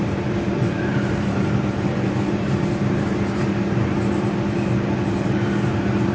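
A steady low electrical hum over room noise, with faint squeaks and scratches of a marker writing on a whiteboard.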